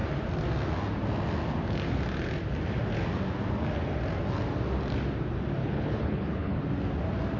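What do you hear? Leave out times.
Several racing quad ATVs running laps of a dirt track inside a large indoor arena: a loud, steady engine din.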